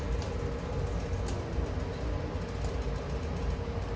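Steady low machinery rumble with a faint steady hum on top, the background drone of a ship's machinery and ventilation in the galley, with a few light clicks.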